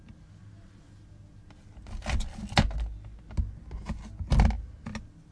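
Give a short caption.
A run of handling knocks, taps and rustles as the air-dry clay hare figure is laid down and shifted on the cutting mat among paint tubes and brushes.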